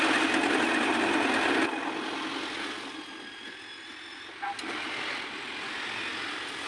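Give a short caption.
Metal lathe running with an off-centre cast bracket spinning in a four-jaw chuck while a boring bar cuts its bore.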